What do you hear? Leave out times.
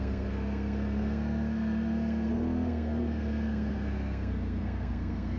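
ATV engine running steadily under way.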